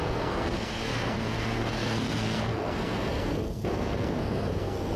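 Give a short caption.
Single-engine light aircraft's piston engine and propeller running steadily, with loud wind rushing past the open door. Near the two-thirds mark the engine hum gives way to heavy freefall wind buffeting the microphone.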